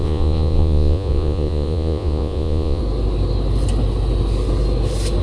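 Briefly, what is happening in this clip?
A 2009 Audi A3's engine idling, a steady low hum heard from inside the cabin.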